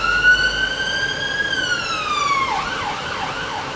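Emergency-vehicle siren passing outside: a slow wail that rises and then falls, switching about two-thirds of the way through to a fast, warbling yelp.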